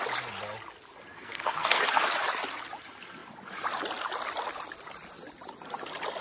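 Water splashing and sloshing around a kayak, swelling twice, with small drips and trickles.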